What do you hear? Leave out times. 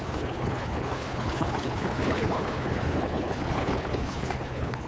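A small fishing boat's engine running steadily as it passes, a low even hum under a steady hiss of wind and water.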